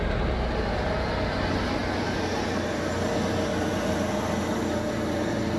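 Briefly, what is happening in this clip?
Honda two-cylinder four-stroke gas engine of a wood chipper running steadily.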